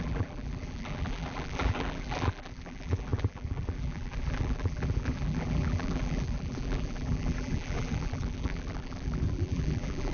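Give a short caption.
Santa Cruz Blur cross-country mountain bike descending a dirt singletrack at speed: constant wind rumble on the camera's microphone, tyres on dirt, and many small knocks and rattles as the bike hits bumps.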